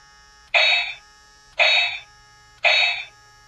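Small brushed DC motor from a toy fighting robot's punch drive, spun loose in the hand by the remote's punch button: four short whirs about a second apart, each starting suddenly and dying away quickly.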